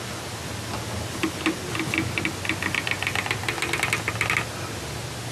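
A quick run of faint, irregular small clicks and taps from handling small items on a workbench, starting about one and a half seconds in and stopping near the end.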